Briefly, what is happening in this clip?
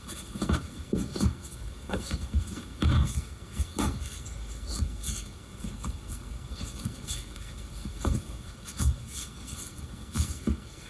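Hands working soft brioche dough on a wooden table: tearing off pieces and rolling them into balls, with soft taps and rubbing throughout and a few louder thuds as the dough is pressed or set down.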